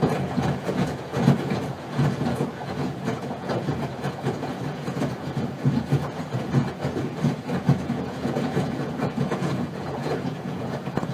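AEG Öko-Lavamat 84720 front-loading washing machine turning its drum in the wash cycle: wet laundry tumbling and water sloshing, with irregular soft thuds.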